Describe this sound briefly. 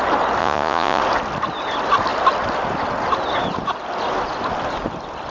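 Mallard ducks quacking and trumpeter swans honking over a steady noisy background.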